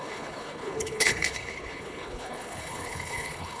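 A short metallic rattle of clicks and knocks about a second in, with a brief ringing note, from a steel chain-and-sprocket side-stand mechanism model. Steady background noise runs under it.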